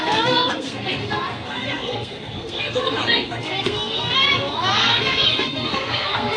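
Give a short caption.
Many girls' voices shouting and calling out over one another as players in a captain ball game, a continuous overlapping babble of high calls with no clear words.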